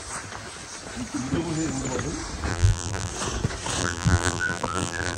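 Footsteps of people jogging on a dirt forest trail, with a few soft thuds and faint voices.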